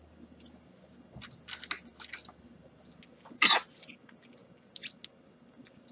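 Scattered quiet clicks and rustles of handling, with one louder crunchy scrape a little past three and a half seconds in, over a faint steady high whine.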